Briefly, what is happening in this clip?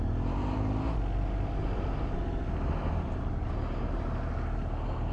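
Triumph Tiger Explorer 1200's three-cylinder engine running as the motorcycle rides along a lane.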